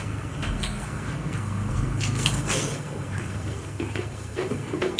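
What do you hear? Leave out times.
Eating sounds of two people chewing with their mouths open: scattered wet smacks and clicks, with fingers squishing rice and curry on the plates, over a steady low hum.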